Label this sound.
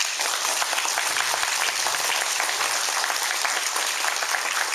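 applause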